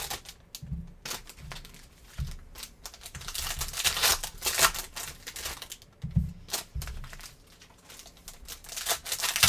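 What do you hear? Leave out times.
Foil wrappers of 2023 Panini Phoenix football card packs crinkling and tearing as hands rip the packs open one after another.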